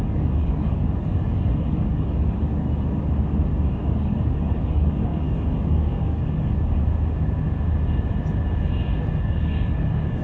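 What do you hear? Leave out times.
Steady low rumble of a train running, heard from inside the passenger car.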